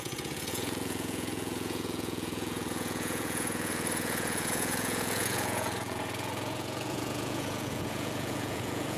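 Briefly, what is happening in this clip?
TrailMaster MB200 minibike's small single-cylinder four-stroke engine running under way. The engine speed changes a few times as the throttle is worked.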